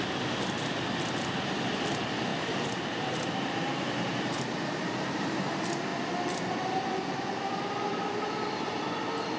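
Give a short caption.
Kyushu Shinkansen 800 series high-speed train pulling out of the station, its traction motors whining and rising in pitch as it gathers speed.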